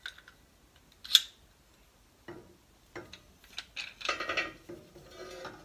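Metal clamps being set and tightened onto a steel plate: a sharp click about a second in, then bursts of metallic clinks and rattles from about two seconds in until near the end.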